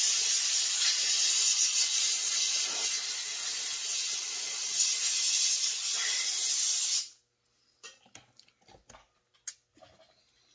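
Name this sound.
pressurised jet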